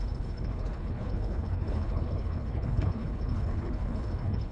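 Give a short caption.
Wind rumbling and buffeting over the microphone of a moving bicycle: a loud, steady low rush with no let-up.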